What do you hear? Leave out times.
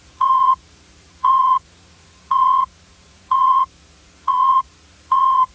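Countdown tone of a mid-1990s cable TV Emergency Alert System weekly test.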